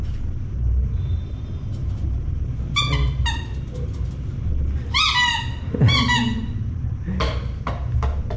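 Dog whining in short, high-pitched whimpers that fall in pitch, a few at a time and about half a dozen times in all, the loudest run a little past the middle.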